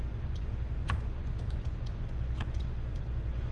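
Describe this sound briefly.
Computer mouse clicks and keyboard key presses, a dozen or so short irregular clicks.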